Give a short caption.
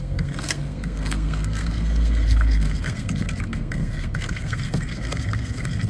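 Ricotta batter being stirred in a bowl as flour is worked in, with the utensil scraping and clicking irregularly against the bowl over a low rumble.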